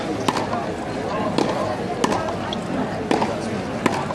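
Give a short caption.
Tennis ball being hit back and forth in a practice rally on a grass court.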